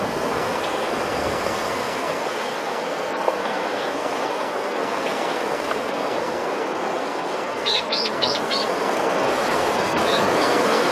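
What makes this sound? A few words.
bamboo rustling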